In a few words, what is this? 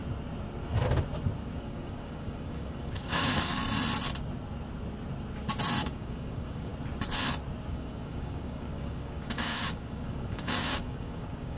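welder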